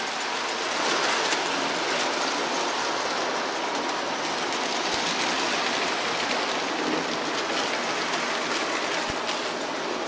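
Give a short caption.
Lionel model trains running on the layout's track: a steady mechanical running noise of their motors and wheels on the rails.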